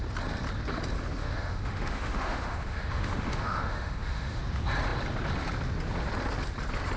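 A downhill mountain bike ridden flat out over a loose dirt trail: wind rushing over the microphone with the tyres and bike rattling and clattering over the rough ground, steady and without a break.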